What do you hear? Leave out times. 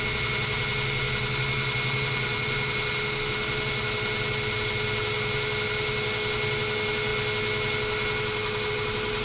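Cordless drill running steadily while boring a hole through the glass of an empty rum bottle.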